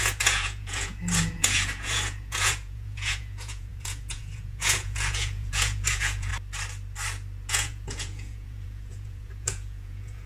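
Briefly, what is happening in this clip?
Thin metal alphabet dies clinking and scraping together as a hand rummages through a pile of them.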